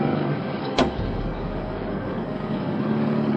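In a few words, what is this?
car door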